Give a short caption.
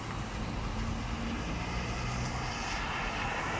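Cars passing on a rain-soaked road, their tyres hissing through standing water, over a steady wash of rain and wind.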